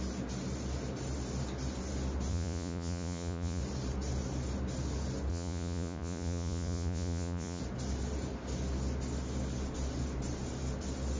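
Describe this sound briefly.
Aerosol can of clear coat spraying onto a wooden box: a steady hiss, broken by many brief gaps.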